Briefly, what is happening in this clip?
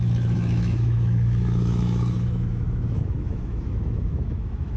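Diesel dump truck engines running hard as one truck pulls a stuck, loaded dump truck out of soft ground on a tow cable.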